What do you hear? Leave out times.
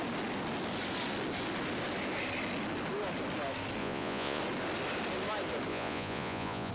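Dodge pickup truck's engine running hard at high revs as its wheels spin in deep, wet snow, the truck struggling for traction. The sound is loud and steady.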